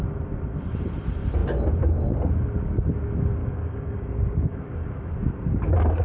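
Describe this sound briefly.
Tow truck engine running, with a few sharp clanks.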